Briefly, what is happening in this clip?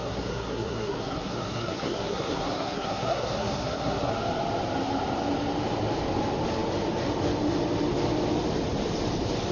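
Tokyo Metro 10000 series subway train pulling out of the station: its motor whine climbs in pitch as it speeds up, over a heavy rumble and clicking wheels.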